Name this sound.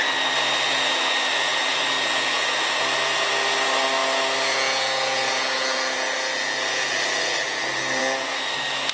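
router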